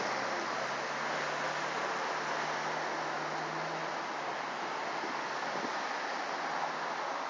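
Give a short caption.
Steady outdoor street ambience: a wash of wind and distant traffic noise.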